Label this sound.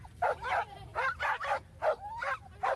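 dog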